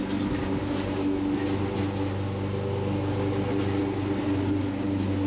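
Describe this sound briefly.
Honda HR194 push mower's four-stroke engine running steadily under load as it is pushed across the lawn, cutting grass at a very low height.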